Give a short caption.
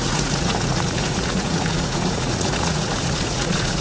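Steady, even rush of water with no breaks.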